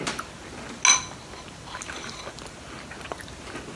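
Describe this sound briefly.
Metal spoons clinking and scraping against bowls while eating ice cream, with soft chewing. A few single ringing clinks come first.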